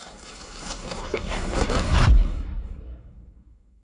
Spinning Book Closes
book closes with theatrical page flipping
book, book-close, impact, page, paper, thud, turning, wood